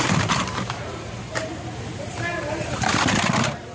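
Plastic-and-cardboard Hot Wheels blister cards rustling and clacking as a hand shuffles through them in a bin, in two bursts: one at the start and a longer one about three seconds in.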